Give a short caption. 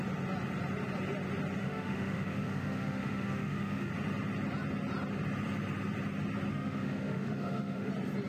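Coach engine running steadily at highway speed, heard from inside the moving bus: a deep, even drone over tyre and road noise.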